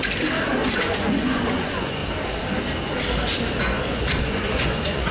An area of residential blocks and shacks in Makokoba; supper time, having a smoke on a little balcony; listening into the hum of sounds and voices…; my phone rings (I’m part of this life); end of transmission.
archived at: